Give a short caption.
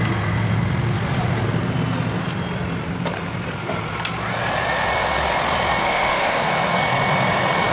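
Hot air gun blowing on a phone's screen to soften the display adhesive.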